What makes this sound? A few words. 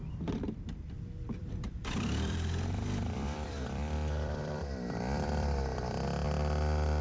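kart engine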